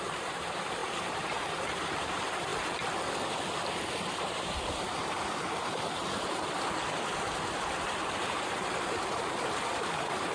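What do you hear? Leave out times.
Water rushing and churning down a narrow channel from a lake drain outlet, a steady rush that grows louder as the microphone nears it.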